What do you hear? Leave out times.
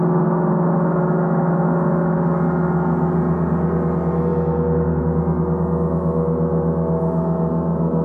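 Three gongs, a large centre gong and two smaller side gongs, ringing together in one continuous wash. Their many overlapping tones hold steady with a strong low hum and no separate sharp strikes.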